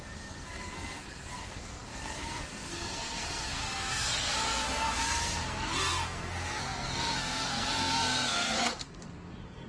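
Whine of a GEPRC Cinelog35 cinewhoop drone's motors and propellers in flight, the pitch wavering up and down with the throttle and growing louder about three and a half seconds in. It cuts off suddenly about eight and a half seconds in as the motors stop, leaving a few faint clicks.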